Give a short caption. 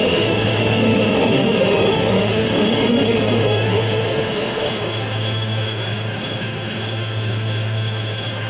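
Aeroexpress double-deck electric train passing and receding.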